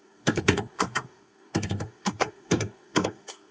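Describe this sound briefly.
Computer keyboard typing: quick runs of keystrokes with short pauses between them as numbers are keyed into a spreadsheet.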